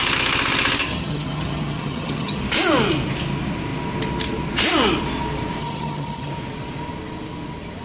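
Impact wrench hammering the clutch pressure-plate spring bolts tight for about a second and a half. Two short bursts follow about two seconds apart, each ending in a falling whine as the tool spins down.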